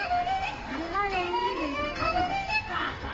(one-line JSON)
{"title": "Taipei City Hakka Cultural Park - storyteller", "date": "2013-10-20 15:25:00", "description": "A very old age, old people use Hakka, Facing the crowd talking story, Binaural recordings, Sony PCM D50 + Soundman OKM II", "latitude": "25.02", "longitude": "121.53", "altitude": "12", "timezone": "Asia/Taipei"}